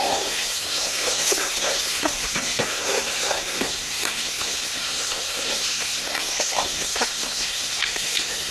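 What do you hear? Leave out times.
Pork belly sizzling on a grill tray, a steady hiss, with chewing, lip-smacking and chopstick clicks over it.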